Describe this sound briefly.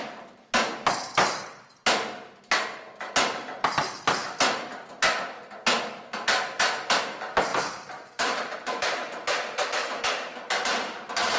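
Improvised drumming with wooden sticks on the bare metal tube frame of a camper body: fast, rhythmic strikes on the metal tubes.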